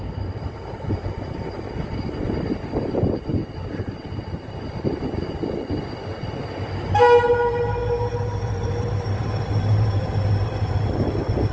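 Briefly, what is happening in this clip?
Diesel locomotive hauling an engineering train approaches and passes.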